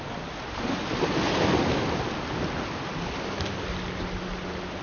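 Sea waves washing over shoreline rocks, with one louder surge about one and a half seconds in. Wind buffets the microphone.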